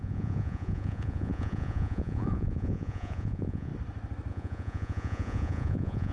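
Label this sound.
engine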